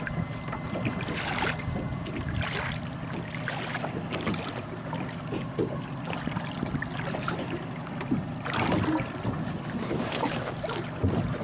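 Water slapping against the hull of a small fishing boat on open sea, with wind buffeting the microphone. The slaps come irregularly, with a few louder ones about two-thirds of the way through.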